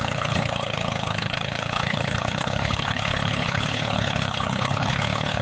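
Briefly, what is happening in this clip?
Diesel tractor engine running at a steady chug, breaking off briefly a few times.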